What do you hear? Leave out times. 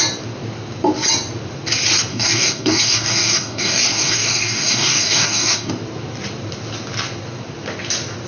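Metal spatula tapping and scraping against a frying pan while a tortilla is turned over and over: irregular clicks and knocks.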